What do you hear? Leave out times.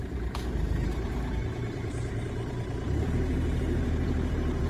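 New Holland E27 mini excavator's diesel engine running steadily as the arm digs.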